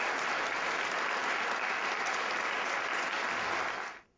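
Audience applauding steadily, then cut off suddenly about four seconds in.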